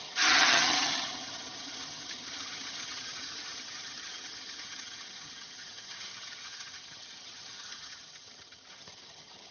heinerscheid, cornelyshaff, brewery - heinerscheid, cornelyshaff, brewery, filling in the malt
Now we follow the process of brewing beer acoustically - starting with the sound of malt that is filled in a grinder.
Heinerscheid, Cornelyshaff, Brauerei, Malzfüllung
Jetzt verfolgen wir den akustischen Prozess des Bierbrauens, angefangen mit dem Geräusch, das entsteht, wenn Malz in die Schrotmühle gefüllt wird.
Heinerscheid, brasserie, remplissage du malt
Nous suivons maintenant acoustiquement le processus de brassage de la bière – en commençant par le son d’un moulin se remplissant de malt.